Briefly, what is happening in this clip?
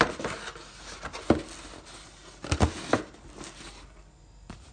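Cardboard box and packaging being handled and opened.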